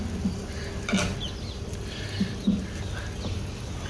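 Bondas deep-frying in a pan of oil with a faint sizzle, broken by a few short sharp sounds about a second apart.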